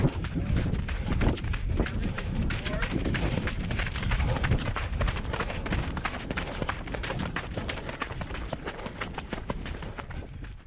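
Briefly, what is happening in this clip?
Running footfalls on a dirt and gravel road, picked up close by a camera carried on a running person, as a fast, uneven stream of crunching steps over a low wind rumble on the microphone.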